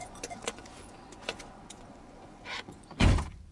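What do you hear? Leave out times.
A car door slammed shut, heard from inside the car.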